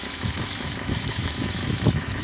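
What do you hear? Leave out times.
Manual stick (arc) welding on a steel rail.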